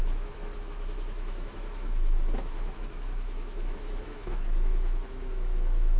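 Renault car-transporter lorry's diesel engine running as it is driven slowly, a deep rumble with a faint wavering whine over it and a couple of short knocks.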